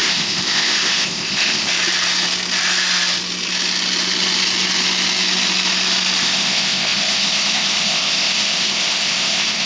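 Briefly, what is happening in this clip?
Centrifugal juicer running steadily, still grinding fruit.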